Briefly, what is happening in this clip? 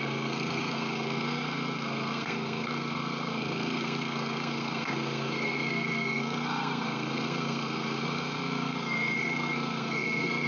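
Small combustion engine of a hydraulically driven overhead-line cart running steadily.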